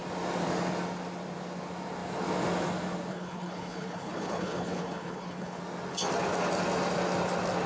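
OD (cylindrical) grinder running: a steady motor hum under a wash of noise that swells and fades about every two seconds. About six seconds in, a sudden louder and brighter noise comes in and holds steady.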